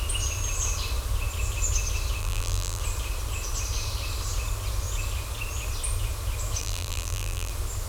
Abandoned woodpeckers house on Jung-do 딱따구리의 빈집 (中島)
...a cavity in a tree in a remnant wood, well formed entrance and deep recess...possibly a woodpecker's nest, now abandoned...low enough to the ground to be accessible...just after dawn on Jung-do and already the sounds of nearby construction work become audible...story of rapid urban expansion...